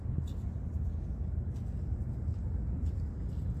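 Steady low outdoor rumble with a few faint clicks.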